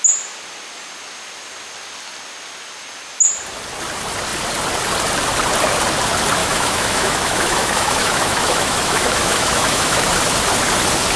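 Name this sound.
river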